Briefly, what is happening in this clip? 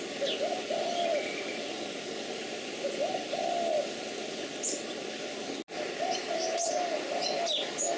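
Outdoor garden birdsong: scattered short high chirps and quick runs of notes.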